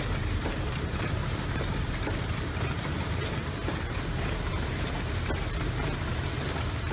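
Automatic ball pen assembly machine running: a steady low hum with an uneven stream of light mechanical clicks, several a second, from its moving parts.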